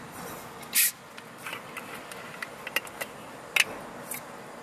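Light handling sounds: a short scrape about a second in, then scattered small clicks and a sharper tap a little before four seconds.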